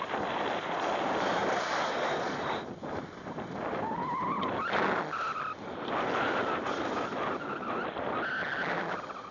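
Skis scraping and hissing over hard-packed snow through a run of turns, with wind rushing on the microphone. From about four seconds in, several brief higher whining tones rise and fall as the skis skid through the turns.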